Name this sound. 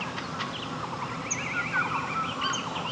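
bird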